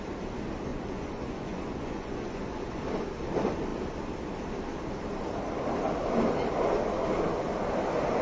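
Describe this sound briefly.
Running noise of a local passenger train heard from inside the carriage: a steady rumble of wheels on rail.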